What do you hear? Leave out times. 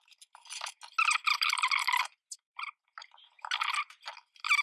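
Fingers rubbing and pressing black construction tape down onto the edges of a card photo frame: scratchy rubbing in irregular bursts, with short pauses.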